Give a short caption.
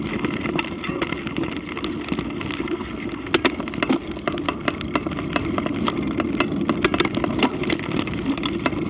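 Mountain bike ridden along a dirt singletrack, as heard through a Garmin VIRB action camera's microphone: a steady rumble of tyres and wind with frequent sharp rattles and knocks as the bike jolts over the trail.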